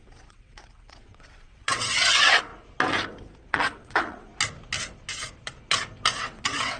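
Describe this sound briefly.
Rasping, scraping strokes.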